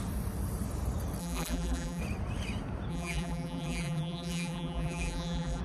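A spinning rod being cast: a faint swish, then one sharp click about one and a half seconds in, typical of the reel's bail snapping shut. Birds chirp repeatedly from about two and a half seconds in, over a low steady rumble.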